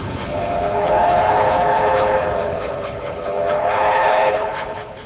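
Steam locomotive's whistle sounding a long multi-note chime, dipping briefly about three seconds in before a second blast, over the rhythmic clicking of the train's wheels.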